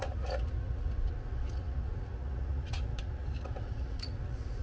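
Hands working a plastic cable connector and wires of an electric scooter's hub motor: a few small, separate clicks and rustles, over a steady low hum.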